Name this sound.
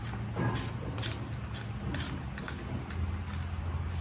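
vegetable peeler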